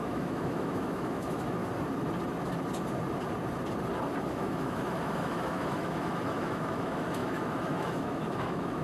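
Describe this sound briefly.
Steady cabin noise of an Airbus A320-216 in cruise, heard from inside the cabin: a dense, even rush of airflow and drone from its CFM56-5B turbofans.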